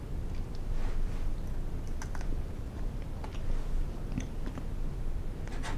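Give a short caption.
Mouth chewing soft, sugar-coated sour fruit gum, with irregular wet clicks and smacks.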